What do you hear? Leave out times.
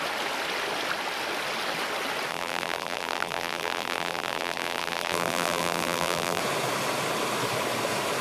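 Stream water rushing steadily over rocks, an even splashing hiss.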